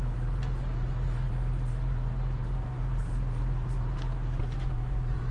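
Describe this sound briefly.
Audi S5's turbocharged V6 engine idling steadily, a low, even hum; the owner says the engine runs a little rough.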